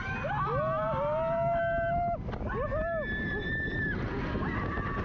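Roller-coaster riders whooping and screaming, long held yells at several pitches, over the rush of wind and the rumble of the train on the track as the ride accelerates out of the station.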